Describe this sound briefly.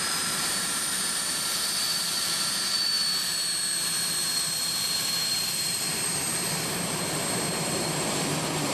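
Cessna A-37B Dragonfly's twin General Electric J85 turbojets running as it taxis past: a high steady turbine whine over a loud jet rush.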